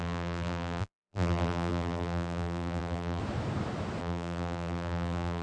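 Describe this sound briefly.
A slow river flowing: a steady, even wash of water with no distinct splashes.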